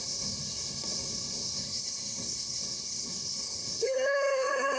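Steady high-pitched chorus of summer insects. About four seconds in, a high voice gives one long held call of about a second, as a child slides down a grassy slope.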